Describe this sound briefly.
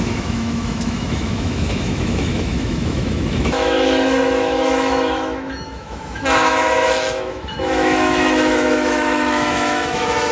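GE diesel-electric freight locomotives rumbling past, sounding multi-note air horns.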